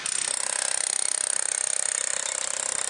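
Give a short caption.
Electric demolition hammer with a chisel bit and a vacuum-hooded dust shroud, running steadily as it chips floor tile off the concrete slab.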